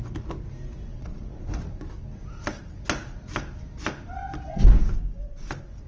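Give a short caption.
Cleaver slicing a peeled onion on a plastic cutting board.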